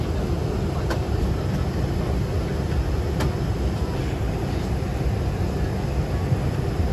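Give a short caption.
Steady low rumble inside a Boeing 777-300ER's cabin as the airliner is pushed back, engines not yet started.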